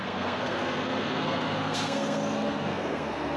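Road traffic passing close by on a busy road: vehicle engines and tyres going past, with a brief hiss about one and a half seconds in.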